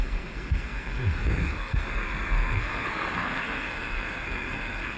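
Low wind rumble on an action camera's microphone, with a few dull thumps in the first three seconds, over a faint steady hiss.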